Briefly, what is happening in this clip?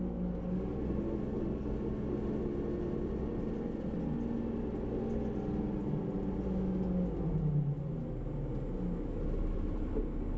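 Inside a 2004 New Flyer D40LF diesel transit bus under way: the Cummins ISL engine and ZF Ecomat automatic transmission running with a whine whose pitch drifts up and down as the bus changes speed.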